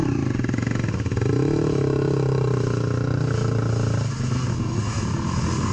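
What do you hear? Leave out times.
ATV engine running under changing throttle, its pitch rising and falling as it revs up and eases off, with a few knocks over the engine.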